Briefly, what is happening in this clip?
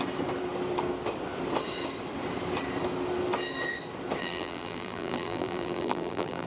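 A Japanese level crossing's warning bell rings.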